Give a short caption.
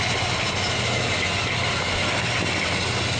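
Battery-powered Trackmaster motorized toy train engines whirring steadily as they run along plastic track.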